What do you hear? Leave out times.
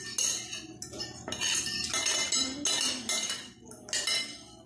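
Metal spoon and fork scraping and clinking against a glass plate, gathering up the last of the rice.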